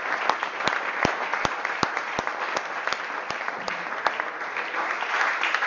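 A room full of people applauding, steady clapping that swells again near the end and then dies away.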